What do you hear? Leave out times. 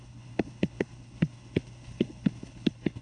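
About a dozen sharp, uneven clicks of a stylus tapping down on a drawing tablet as handwritten strokes are made, over a steady electrical mains hum.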